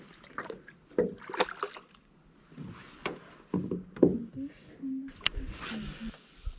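Knocks, clicks and rustling from handling a freshly caught fish in a small fishing boat, with a sharp knock about four seconds in and another about a second later. Low murmured voices under it in the second half.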